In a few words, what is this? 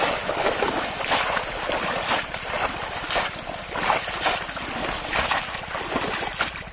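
water splash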